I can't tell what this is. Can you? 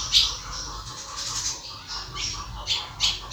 Soundscapes > Nature
A large group of common swallows (hiruma rustica) at a farm in Apeldoorn, Netherlands.
rustica, hiruma, Swallows